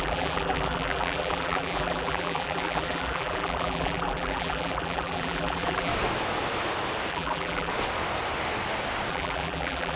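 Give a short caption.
Steady rush of breaking waves and surf mixed with wind buffeting the microphone.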